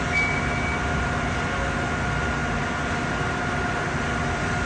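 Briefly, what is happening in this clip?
Mazak CNC vertical machining center running after cycle start, with a loud steady whir.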